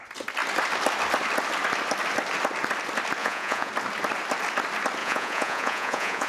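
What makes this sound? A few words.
applause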